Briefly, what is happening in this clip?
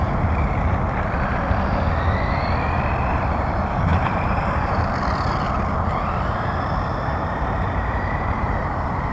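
Electric motor of a radio-controlled car whining, its pitch rising and falling again and again as the throttle changes.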